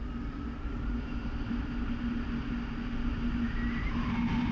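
Wind rushing over the action-camera microphone of a paraglider in flight: a steady rush with a steady low tone underneath, growing louder near the end.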